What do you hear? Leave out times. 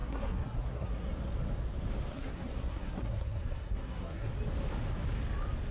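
Wind buffeting the microphone of a camera on a moving bicycle, a steady low rumble, with faint voices of passers-by now and then.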